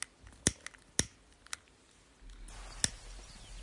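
A handful of sharp, separate clicks at uneven intervals, with a low rumble coming in about two and a half seconds in.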